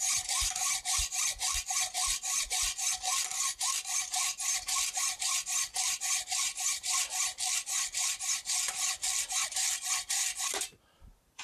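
Hacksaw cutting through a steel bar held in a bench vise, in fast even strokes about three a second. The sawing stops near the end, followed by a few light clicks.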